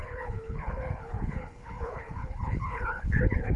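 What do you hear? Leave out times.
A pack of hunting hounds baying continuously, many voices overlapping, as they run a wild boar.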